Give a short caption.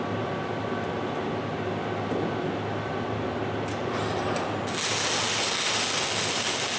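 FANUC robot's MIG (gas metal arc) welding arc on steel.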